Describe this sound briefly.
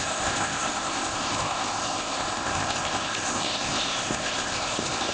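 Eggplant pieces and meatballs in sauce sizzling and frying in a miniature wok, stirred with a small metal spoon.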